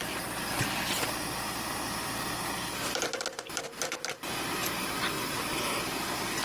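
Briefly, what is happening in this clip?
Hand-held gas torch hissing steadily as its flame heats a steel cone to soften the CA glue holding it on a shaft. A few sharp clicks sound.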